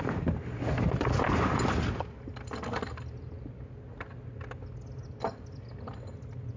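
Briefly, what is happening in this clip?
Someone rummaging through gear: a series of short scraping and rustling bursts, some like a zipper being pulled, with a few sharp clicks in between.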